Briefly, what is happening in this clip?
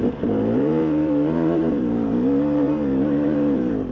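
KTM 300 two-stroke dirt bike engine under way on a climbing trail, its pitch rising and falling again and again as the throttle opens and closes.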